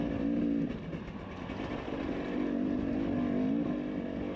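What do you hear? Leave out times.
Husqvarna TE300i two-stroke enduro motorcycle engine revving up and down under constantly changing throttle.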